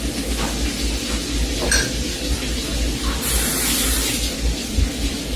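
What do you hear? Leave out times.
Kitchen stovetop cooking noise: a steady hiss and low hum.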